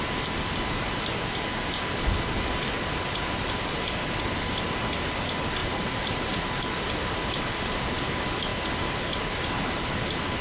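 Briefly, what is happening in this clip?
Computer mouse clicking, many light irregular clicks over a faint steady hiss and a thin steady whine.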